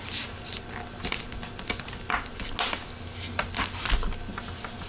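Clear plastic pocket of a spiral planner crinkling and clicking as cards are slid into it and pressed flat by hand: a scatter of small taps and rustles, with two sharper clicks a little past the middle.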